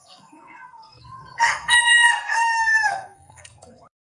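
A rooster crowing once about one and a half seconds in: a single drawn-out crow lasting about a second and a half that drops in pitch at the end.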